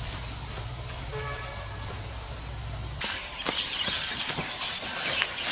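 For about three seconds a low rumble, then, after a sudden change, an insect's steady high-pitched trill, with a few faint footsteps on the path.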